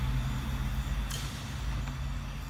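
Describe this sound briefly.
Vossloh-Kiepe electric trolleybus passing close and pulling away.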